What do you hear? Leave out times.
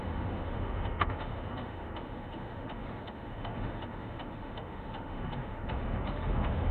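Inside a car's cabin: the engine and road noise drop low as the car slows for a junction while the turn-signal relay ticks steadily.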